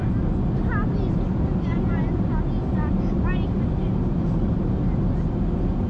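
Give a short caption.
Steady in-flight cabin noise inside a Boeing 747-400 airliner: a constant low rumble of airflow and engines. Faint, indistinct voices are heard now and then.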